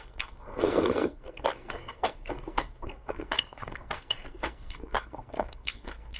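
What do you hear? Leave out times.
Close-miked eating of spicy noodle soup.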